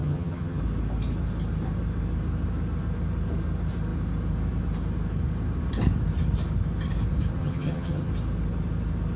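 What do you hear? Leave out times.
Steady low mechanical hum, with a few sharp metal clanks from work on a pickup truck's bed.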